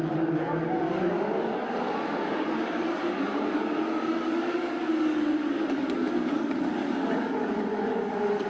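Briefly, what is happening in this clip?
A pack of Legends race cars running together through a turn, their motorcycle-derived engines making a dense, overlapping drone.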